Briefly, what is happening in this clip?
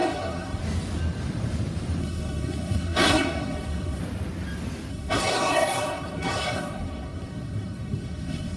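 Freight train with two diesel locomotives passing a grade crossing.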